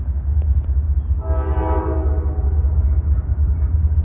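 Nathan K5LA five-chime air horn on a CSX GE CW44AH freight locomotive sounding one blast of about a second and a half, starting about one and a half seconds in, over a steady low rumble.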